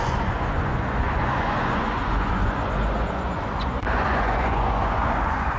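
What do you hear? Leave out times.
Steady outdoor rushing noise.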